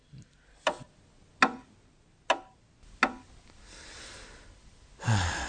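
Four sharp clicks spaced less than a second apart, then a person's loud breathy sigh that falls in pitch near the end.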